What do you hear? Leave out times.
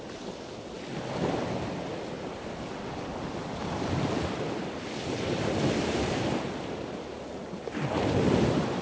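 Sea waves washing in.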